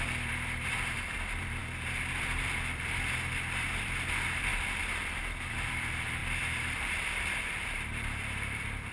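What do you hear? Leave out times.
BMW R1200GS flat-twin engine running under way, its note stepping up and down several times as the throttle and speed change. A steady rush of wind noise runs under it.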